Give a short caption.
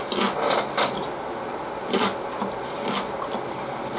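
A man chewing a mouthful of gyudon (beef and rice) close to the microphone.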